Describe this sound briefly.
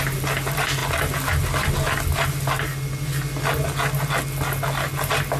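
Hand whisk beating thick pancake batter in a bowl, stirring out the lumps: quick, irregular ticks and soft wet slaps of the whisk against the bowl, over a faint steady low hum.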